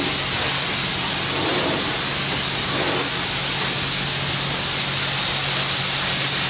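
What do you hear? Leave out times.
Self-serve car wash pressure-wash wand spraying high-pressure rinse water onto a car.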